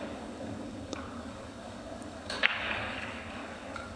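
A faint click about a second in, then one sharp, loud click about two and a half seconds in, followed by a short rustle, over quiet room tone.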